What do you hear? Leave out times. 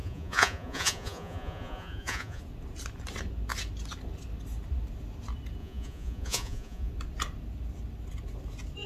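Tarot cards being turned over and laid out on a table: scattered light clicks and taps with a few soft thuds.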